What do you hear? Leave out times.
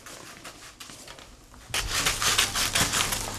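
Glossy paper New Year decorations being handled and cut with scissors.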